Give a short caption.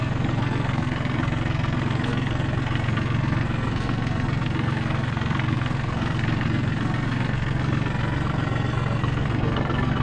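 Compact loader tractor's diesel engine running steadily at an even speed, a constant low drone heard close up from the operator's seat.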